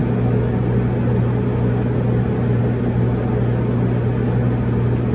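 Steady low electrical hum with a faint even hiss: room background noise with no other event.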